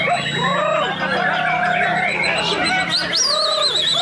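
Many caged songbirds singing at once in a dense tangle of whistles and warbles, with a white-rumped shama (murai batu) among them. About three seconds in, a loud high whistle rises and breaks into a fast quavering trill.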